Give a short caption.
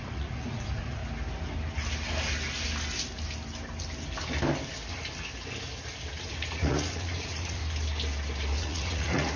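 Water from a tap running into a stainless-steel sink, with irregular sharp knocks of a knife striking a wooden cutting board as a tomato is cut into wedges.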